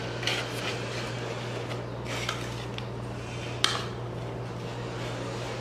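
Metal spoon scraping and clinking on a plate while stirring a dry, crumbly gujiya stuffing of mawa, semolina and sugar, with a few sharper clinks, the loudest about three and a half seconds in. A steady low hum runs underneath.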